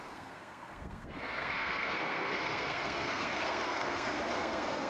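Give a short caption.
Jet engines of a McDonnell Douglas MD-11F freighter on final approach: a steady roar with a high whine.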